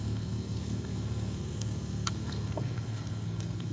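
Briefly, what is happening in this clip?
Potato chips frying in hot oil in a metal pan, sizzling steadily with scattered small pops over a steady low hum.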